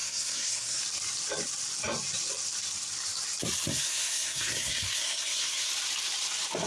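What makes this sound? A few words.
frying pan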